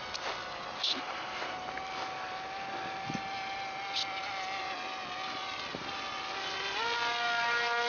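Wild Hawk RC plane's motor and propeller giving a steady high whine in flight. About six and a half seconds in, the whine jumps up in pitch and grows louder as the plane comes close overhead.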